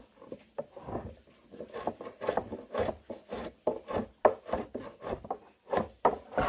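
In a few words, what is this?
woodworking hand tool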